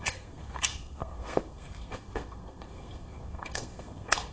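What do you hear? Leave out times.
Close-miked eating sounds of a man chewing curry-soaked roti and chicken with his mouth open. Wet smacking and chewing run throughout, broken by irregular sharp clicks and crunches.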